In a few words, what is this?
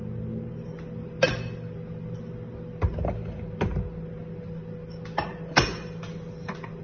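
blender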